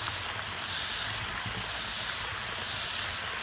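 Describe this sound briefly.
Model passenger train, hauled by a Roco Vectron locomotive, rolling past close by on model track.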